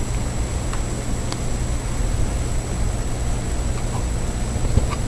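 A few faint, isolated ticks from hands handling a small clear plastic enclosure, over a steady low background hum.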